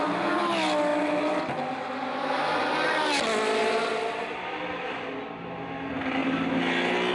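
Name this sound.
race car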